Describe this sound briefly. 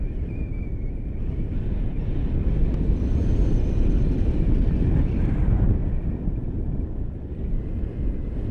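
Steady rush of airflow on the microphone of a pole-mounted camera during a tandem paragliding flight, strongest in the low end and rising and falling slightly.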